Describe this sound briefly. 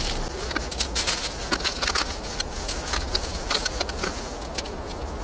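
Aluminium foil and a foil tray crinkling and clicking as pieces of food are picked up and laid on the foil, in scattered short crackles.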